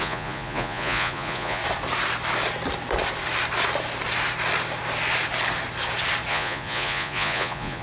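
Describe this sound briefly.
Hands rolling strands of challah dough back and forth on a floured stone countertop.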